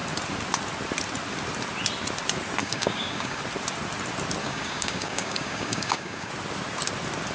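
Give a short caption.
Wood campfire crackling.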